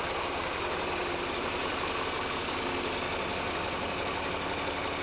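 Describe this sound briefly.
John Deere farm tractor's engine running steadily at a constant speed, with a fast, even low throb.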